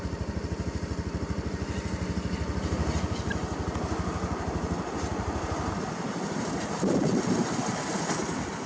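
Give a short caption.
Nissan Diesel flatbed truck's diesel engine running as the truck drives up toward the listener. It is steady.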